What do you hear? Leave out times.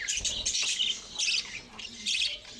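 Budgerigars chattering: a dense, unbroken stream of rapid high chirps and squawks, several birds calling over one another.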